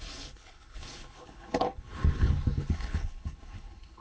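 Fine wire wool worked in a tin of wax, then dull knocks as a carved wooden piece is lifted and shifted on a wooden table. Near the end, quick rubbing strokes of waxed wire wool on the wood begin, knocking back the gilt colour on the pine.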